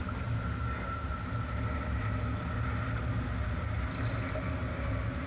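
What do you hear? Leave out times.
Low, steady rumble of a kayak moving over calm water, heard through a GoPro mounted on the bow.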